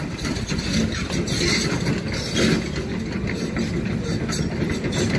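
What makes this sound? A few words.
engine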